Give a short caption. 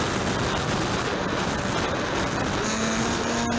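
Model plane's electric motor spinning up with a steeply rising whine, held at a steady high pitch.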